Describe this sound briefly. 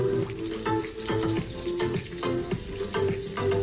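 Lemongrass stalks and kaffir lime leaves frying in hot oil in an aluminium wok, a steady sizzle dotted with small crackles.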